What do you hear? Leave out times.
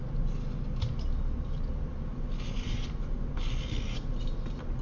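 Carving knife shaving and slicing a basswood blank in short, irregular strokes, each cut a dry scraping rasp.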